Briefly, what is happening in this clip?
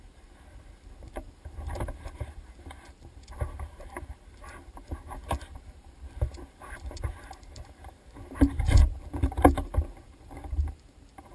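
Irregular scuffing footsteps and bumps of hikers moving over rock and gravel, mostly dull and low.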